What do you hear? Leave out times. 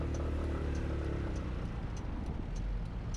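Kymco Xciting 250i scooter's single-cylinder engine under way, its note rising and falling with the throttle several times over wind and road noise.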